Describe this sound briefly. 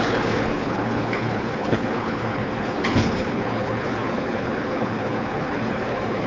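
Tunnel car wash running: a steady wash of water spray and spinning friction brushes over a constant machine hum from its motors and pumps, with a few short knocks as the brushes and cloth strips hit the vehicle.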